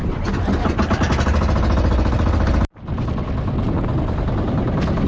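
Motorized bangka (outrigger boat) engine running steadily, with wind on the microphone. The sound cuts out for an instant about three seconds in and then carries on as before.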